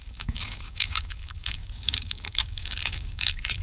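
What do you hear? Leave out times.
Close-miked eating sounds: crab shell cracking and crackling between gloved hands.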